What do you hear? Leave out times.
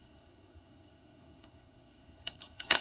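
Buttons on a Canon EOS 70D DSLR body being pressed.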